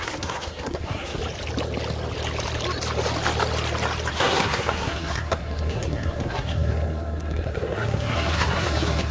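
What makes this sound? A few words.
water splashing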